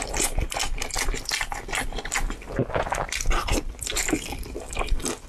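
Close-miked mouth sounds of a person chewing and biting into braised pork intestine: a fast, irregular run of short clicks and smacks.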